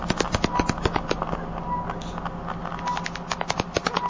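Dense, irregular crackling clicks, about ten a second, over a steady low hum, with a short high beep repeating a little more than once a second.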